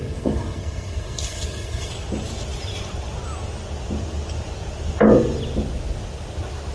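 A single sharp knock with a short ringing tail about five seconds in, with a few faint ticks before and after it.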